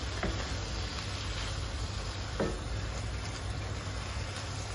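Saucy stir-fry sizzling in a frying pan while a wooden spatula stirs it, with a couple of light clicks of the spatula against the pan.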